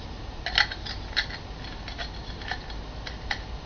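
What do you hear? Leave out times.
Small plastic clicks and knocks, about six spread out, as the parts of a disassembled Nerf Maverick Rev-6 blaster are handled and slid together.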